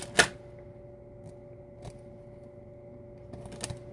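A deck of tarot cards being shuffled by hand: one sharp snap of the cards about half a second in, a few faint clicks, then a quick run of small clicks near the end.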